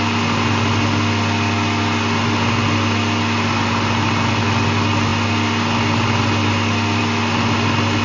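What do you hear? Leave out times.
Cecotec Mambo food processor's motor running steadily at speed 9, its blade chopping raw quince pieces and lemon into a purée. A loud, even whir with a constant hum.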